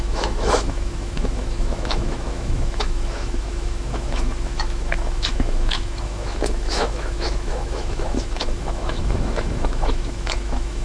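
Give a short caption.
A person chewing and biting mouthfuls of rice and braised food, with many irregular short clicks from the mouth. A steady hum runs underneath.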